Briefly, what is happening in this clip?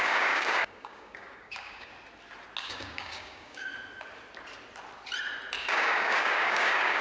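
Table tennis spectators applauding.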